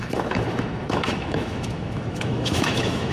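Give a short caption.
Tennis ball struck by rackets and bouncing on a hard court during a point.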